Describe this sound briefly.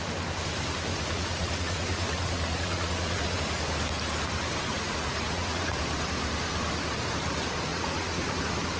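Steady hiss of heavy rain falling through trees and onto leaf litter, blended with the rush of a flooded creek running as brown rapids. A few sharp ticks stand out.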